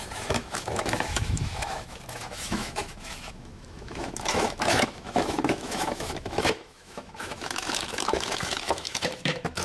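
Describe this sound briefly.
Clear plastic bags of toy parts crinkling and rustling as they are handled and pulled from a cardboard box.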